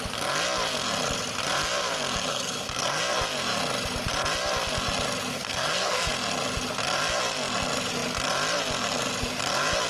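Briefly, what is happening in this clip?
Ducati TT2 racing motorcycle's V-twin engine idling steadily.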